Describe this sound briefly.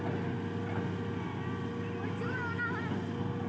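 Hitachi Zaxis 210LCH hydraulic excavator running steadily as it digs soil with its bucket.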